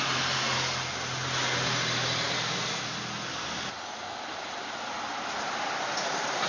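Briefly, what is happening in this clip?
Articulated city bus engine running as the bus pulls away, a steady low hum over street traffic noise.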